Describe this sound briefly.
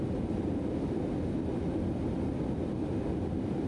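Airbus A320neo cabin noise heard from a window seat over the wing: its Pratt & Whitney geared turbofan engines and the airflow make a steady low rush with a faint steady hum in it, unbroken throughout, during the descent to land.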